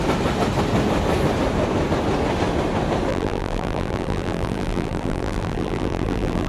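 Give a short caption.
Union Pacific intermodal freight train's loaded container well cars rolling past, steel wheels clattering over the rail in a steady clickety-clack.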